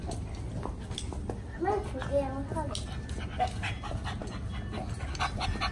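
A puppy panting, with a short wavering vocal sound about two seconds in.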